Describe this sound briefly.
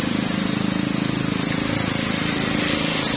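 Takoyaki batter sizzling in hot oil in a takoyaki pan, a steady crackling hiss.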